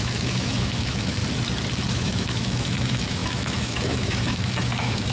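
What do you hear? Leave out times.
Pork belly sizzling on a barbecue grill.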